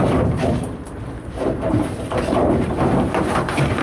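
Scraping and rustling of a person crawling through a cramped gap under a collapsed roof, in several short uneven bursts.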